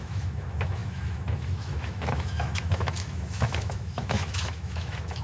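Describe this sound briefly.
Indoor hall ambience: a steady low hum, with scattered small knocks and brief faint murmurs and shuffles from spectators.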